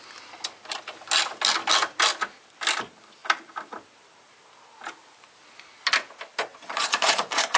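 Hand socket ratchet clicking in several quick runs with short pauses, as a radiator mounting-bracket bolt is turned down and tightened.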